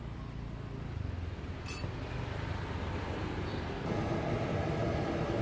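Steady roadside traffic noise that swells louder about four seconds in, with a single brief click about two seconds in.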